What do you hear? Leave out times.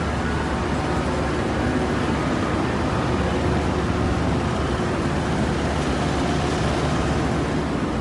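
Heavy truck diesel engine running steadily, a low rumble with a constant hum of several steady tones.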